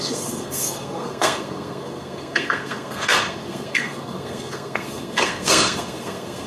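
Metal measuring spoons and small utensils clinking and tapping on a kitchen counter: a run of short, sharp clicks at irregular spacing, the sharpest about five and a half seconds in.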